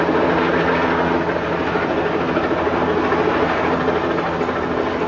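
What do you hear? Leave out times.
Loud, steady drone of a news helicopter's rotor and engine flying overhead.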